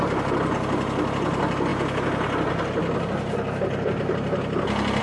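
Kubota compact tractor's diesel engine idling, turning the Woodland Mills WC46 PTO wood chipper's flywheel at low speed with no wood being fed. The running sound is steady, with a steadier hum coming in about four and a half seconds in.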